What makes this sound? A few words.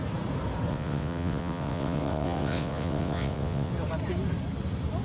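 ambient noise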